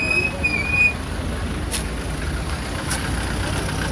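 Steady low rumble of street traffic. A thin, wavering high whistle-like tone runs in the first second, and two sharp clicks come about a second apart.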